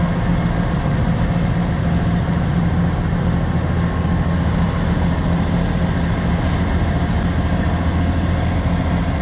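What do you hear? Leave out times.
A semi truck's diesel engine idling steadily: a low, even rumble with a faint steady whine above it.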